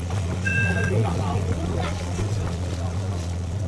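Several people chattering in the background over a steady low hum, with a short high beep about a second in.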